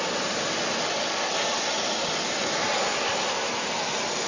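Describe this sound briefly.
Sun Joe SPX4000 electric pressure washer spraying a high-pressure jet of water onto a car's alloy wheel: a loud, steady hiss of spray over the running motor.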